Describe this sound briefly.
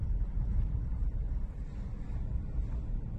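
Steady low rumble of a car driving along a road, heard from inside the car: engine and road noise.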